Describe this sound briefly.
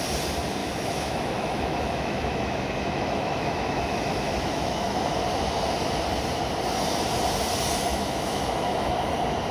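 W7 series Shinkansen trainset pulling out of the platform and gathering speed, its running noise growing steadily louder as the cars pass.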